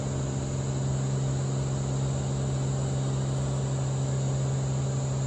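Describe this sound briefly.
Light aircraft's piston engine and propeller at full takeoff power, heard inside the cabin as a loud, steady drone through the takeoff roll and climb-out.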